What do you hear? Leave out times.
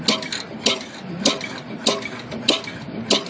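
Gas engine of an oil-well pump jack running with sharp, regular knocks.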